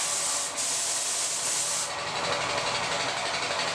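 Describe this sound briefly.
Gravity-feed paint spray gun hissing steadily as it sprays clear coat onto a motorcycle body panel.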